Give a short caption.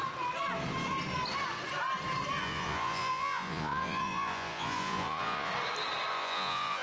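Handball game sounds on an indoor wooden court: players' shoes squeaking in many short chirps and the ball bouncing, over a murmur of crowd voices.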